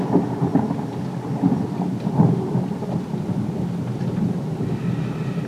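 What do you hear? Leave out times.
Thunder rolling and rumbling after a nearby lightning strike, swelling unevenly.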